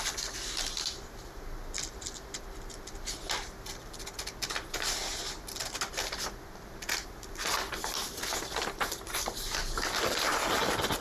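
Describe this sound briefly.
Scissors cutting through a sheet of paper: a run of faint, short, irregular snips.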